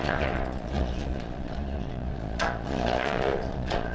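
A few light knocks and clatters over a steady low hum of room noise.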